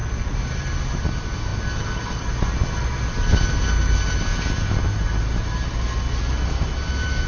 Binckhorstlaan, Den haag
Flag pole, contact microphones